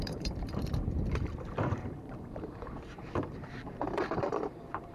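Wind buffeting the microphone over water slapping against a boat hull, with sharp knocks and clicks from handling tackle about one and a half seconds in and again around four seconds in.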